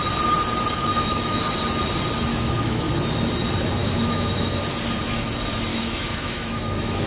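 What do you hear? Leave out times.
Union Pacific GE AC6000CW and AC4400CW diesel-electric locomotives passing close and loud under power ("screaming"), with a steady high whine over the engine rumble, loudest as the units go by. The coal cars follow rolling past.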